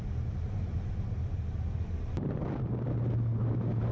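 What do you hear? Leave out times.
Eggs and sausages sizzling in a skillet over a campfire, with a utensil scraping and tapping in the pan several times.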